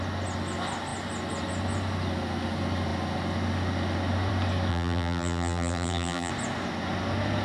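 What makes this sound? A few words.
truck engine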